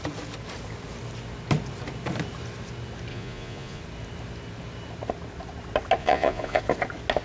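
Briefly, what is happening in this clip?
Distilled water and flush cleaner poured from a plastic jug through a funnel into a car's radiator, refilling the drained cooling system: a faint trickle.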